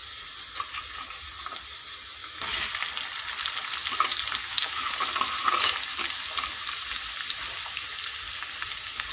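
Chopped garlic, then onion, sizzling and crackling in hot oil in a kadhai; the sizzle gets louder about two and a half seconds in.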